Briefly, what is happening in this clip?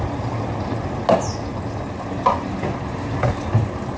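Kitchen washing-up.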